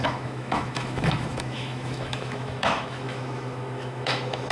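Irregular sharp plastic clicks and taps, about eight in all and loudest near the end, as the clips of a new inner belt molding (window felt) are pressed and snapped into the edge of an old plastic door panel.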